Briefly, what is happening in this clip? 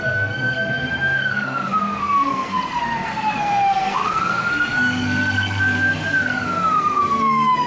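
Ambulance siren sounding.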